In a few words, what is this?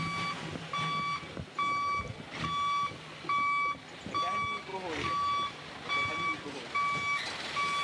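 truck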